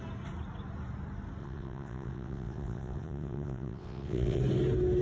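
Road traffic rumble: a motor vehicle's engine comes close about four seconds in and gets much louder, with a steady hum.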